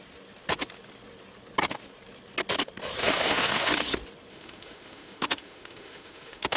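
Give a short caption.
Dishes being washed by hand in a stainless steel sink. Scattered sharp clinks and knocks of dishes and utensils against each other and the sink.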